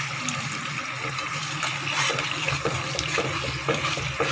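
Watery ground-onion paste poured into hot masala in a steel pan, with a steady pouring and sizzling hiss. From about two seconds in, a metal ladle stirs, scraping and clicking against the pan.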